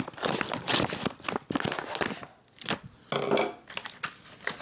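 Clear plastic packaging crinkling and crackling as it is handled and pulled open, in irregular bursts with a short pause near the middle.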